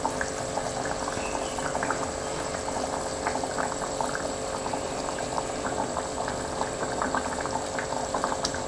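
Chicken curry simmering in a pot, the thin gravy bubbling with a steady run of small pops.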